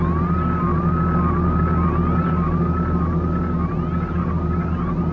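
Heavy-metal guitar soundtrack: a low sustained droning chord under a high lead note bent up and down in pitch over and over, nearly twice a second, giving a siren-like wail.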